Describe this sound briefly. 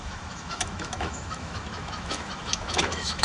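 Clicks, clinks and light knocks of hands working among the wiring and metal parts in a skid steer's engine compartment.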